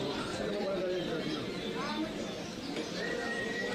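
Indistinct voices in a busy room, not close to the microphone, with a short rising chirp about two seconds in and a thin steady high tone starting about three seconds in.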